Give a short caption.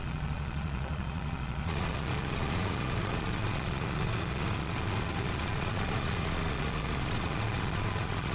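Gas engine of a homemade bandsaw sawmill running steadily at idle, with its level and tone shifting abruptly a few times.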